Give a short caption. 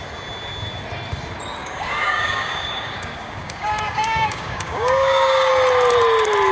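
Indoor volleyball rally in a gym hall: ball hits and court noise with players' short calls.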